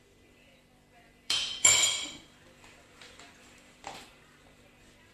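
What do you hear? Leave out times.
Metal spoon clinking against a ceramic bowl of melted chocolate.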